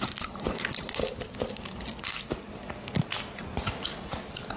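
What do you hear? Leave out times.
Close-up eating of raw botan shrimp: the shell cracking and crunching between fingers and teeth, with chewing and many small crisp clicks.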